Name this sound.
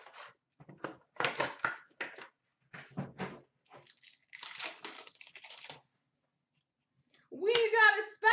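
card pack wrapper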